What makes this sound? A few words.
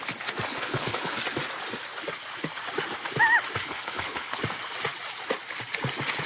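splashing water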